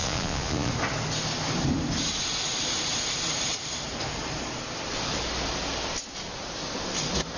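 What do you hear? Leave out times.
Loud, steady din of fish-processing machinery on a trawler's factory deck: conveyors and an automatic packing machine for frozen fish blocks running, with a low hum underneath. The noise dips briefly a couple of times.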